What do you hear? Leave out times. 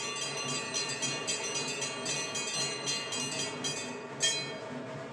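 Temple bells ringing fast and without a break during the mahapuja, over steady held tones.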